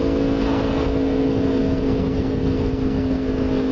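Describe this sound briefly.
Sport motorcycle engine running at a steady highway cruising speed, a steady drone over rushing wind noise.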